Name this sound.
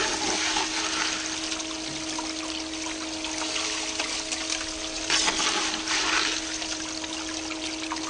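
sluice water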